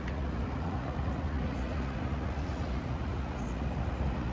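Outdoor city street ambience: a steady low rumble with no clear voices.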